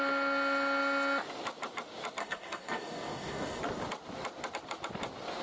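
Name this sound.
machine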